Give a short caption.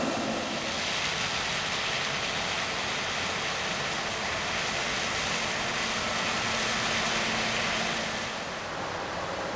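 Tractor-driven mobile maize mill running, a steady machine hum with the rushing hiss of ground corn moving through the augers and conveyor.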